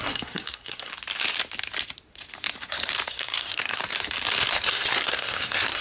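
Paper gift wrapping crinkling and rustling in the hands as a present is handled and opened. It gets busier and louder about halfway through.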